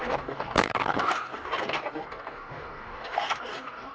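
A car collision heard through a dashcam: a sharp bang a little under a second in, then crunching and cracking for about half a second, and a shorter burst of clatter about three and a half seconds in, over steady road noise.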